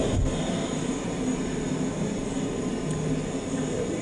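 Steady rushing, air-like noise with a faint low hum, from a diffuser-test video playing over the room's speakers, with one low thump about half a second in.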